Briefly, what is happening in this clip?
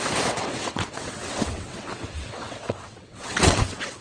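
Nylon fabric rustling and rubbing as a National Geographic self-inflating sleeping mat and a sleeping bag are handled and unrolled on a tent floor.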